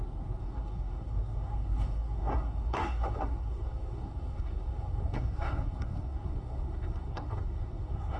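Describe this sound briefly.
Small metal clicks and taps from a tool-sharpening jig's fence and work head as they are handled and adjusted, with three sharper clicks spread through, over a low steady hum.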